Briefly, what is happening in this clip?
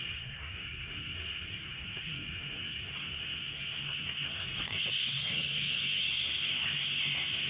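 Steady, high-pitched chorus of night insects.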